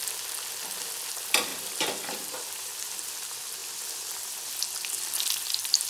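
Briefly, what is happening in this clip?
Hot oil sizzling steadily around a stuffed pastry deep-frying in an iron kadai, with scattered small pops.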